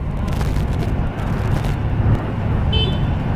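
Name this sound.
motorcycle engine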